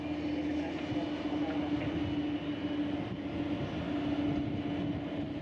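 Jet engines of a Boeing 777-200ER, GE90 turbofans, running at low taxi thrust as the airliner rolls slowly onto the runway. A steady drone with one strong held tone over a low rumble.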